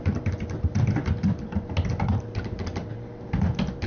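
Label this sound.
keyboard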